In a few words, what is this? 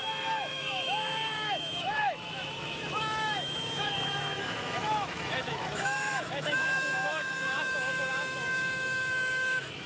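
vehicle horn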